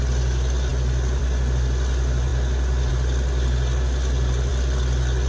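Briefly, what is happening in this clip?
Truck-mounted borewell drilling rig running steadily while drilling, a heavy engine drone with a regular low pulsing throughout.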